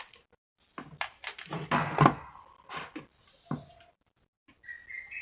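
Plastic and metal table fan parts clicking and knocking as the motor head is handled and fitted onto the stand, with the loudest knocks about two seconds in. Near the end a thin squeak is drawn out for about two seconds, rising slightly in pitch.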